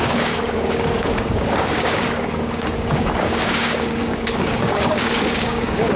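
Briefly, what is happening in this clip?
Wind buffeting the microphone in gusts over the steady hum of the fishing boat's outboard motor running at trolling speed.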